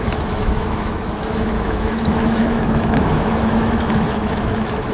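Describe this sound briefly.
Trek Stache 29-plus hardtail mountain bike riding over a dirt trail: tyres rolling and the bike rattling over the ground, with wind on the microphone.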